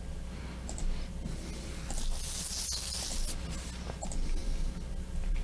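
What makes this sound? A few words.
computer mouse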